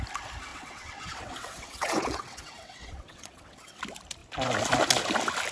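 A snakehead (murrel) striking a topwater frog lure in shallow weedy water: a sudden loud splash about four and a half seconds in, followed by continued splashing.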